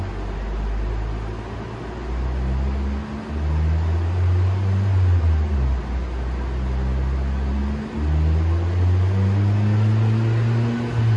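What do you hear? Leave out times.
Turbocharged Honda K20Z3 four-cylinder of a 2008 Civic Si running on a chassis dyno through its 3-inch cat-back exhaust. It revs up in steps, the pitch climbing and dropping back several times, with a faint rising whine above the engine note.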